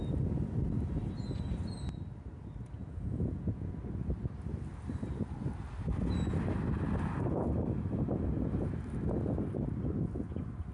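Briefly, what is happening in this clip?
Wind rumbling and buffeting on the microphone in uneven gusts, with a few faint, short high bird chirps.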